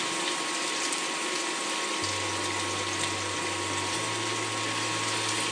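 Chicken, onion and garlic sizzling in a hot frying pan as soy sauce is poured in. A low steady hum comes in about two seconds in.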